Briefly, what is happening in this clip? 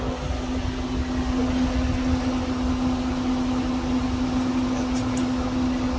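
Pop-up camper's propane furnace running just after switching on: a steady blower hum.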